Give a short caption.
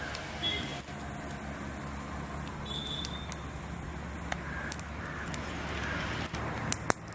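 Mustard seeds sizzling and popping in hot oil.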